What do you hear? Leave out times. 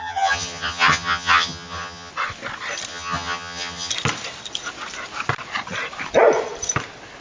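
A dog giving short cries amid scattered knocks and scuffs.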